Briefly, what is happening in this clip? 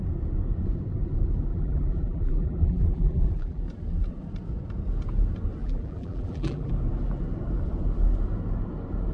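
Car driving, a steady low rumble of engine and road noise.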